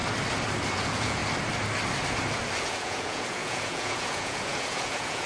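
Steady rain falling on rooftops and a flooded street. A passing motor vehicle's engine adds a low hum that fades away by about halfway through.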